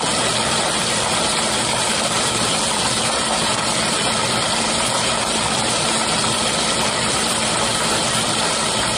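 Chicken patties deep-frying in a Fry Daddy electric deep fryer: a steady sizzle of bubbling oil with a faint low hum underneath.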